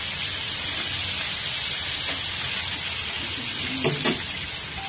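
Chicken pieces sizzling in a hot non-stick pan, a steady hiss. About four seconds in, two sharp knocks as a ground paste is tipped into the pan from a plastic container.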